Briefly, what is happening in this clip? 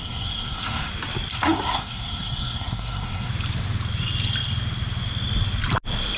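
Steady high-pitched insect chorus over a low outdoor rumble, with a few brief sharp knocks or splashes.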